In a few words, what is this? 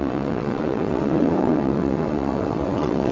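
airplane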